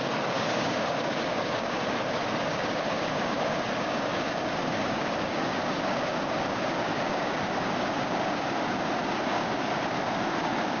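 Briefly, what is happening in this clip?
A fast-flowing mountain stream rushing steadily.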